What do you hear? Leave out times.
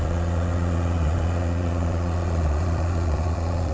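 John Deere skidder's diesel engine running with a steady low drone.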